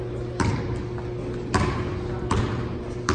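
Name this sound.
basketball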